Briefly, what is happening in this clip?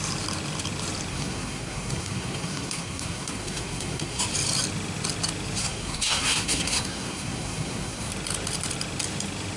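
Small scissors snipping through cardstock in short, quiet cuts, working closely around a stamped word. The snips come irregularly.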